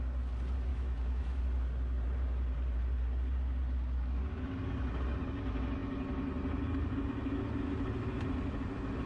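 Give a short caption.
Outboard motor of an open wooden boat running under way, a steady low rumble.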